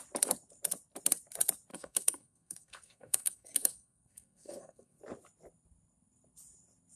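Ratchet tie-down strap being cranked tight, its ratchet clicking repeatedly, often two clicks at a time. The clicks come steadily for about four seconds, then thin out to a few softer ones.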